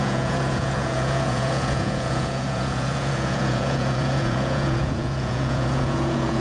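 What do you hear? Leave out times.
Kubota four-cylinder turbo diesel engine of a Bobcat S205 skid steer running steadily.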